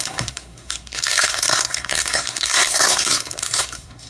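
Foil wrapper of a 2022-23 Donruss Basketball trading-card pack crinkling as it is handled in the hands, in two louder spells, about a second in and again about three seconds in.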